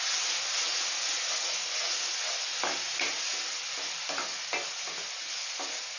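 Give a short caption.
Onion-tomato masala sizzling steadily in a hot nonstick pan.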